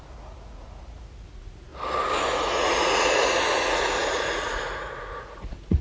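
A woman's long, audible breath out through pursed lips, starting about one and a half seconds in and lasting about three seconds before fading, during a guided deep-breathing exercise. A few short, low thumps come right at the end.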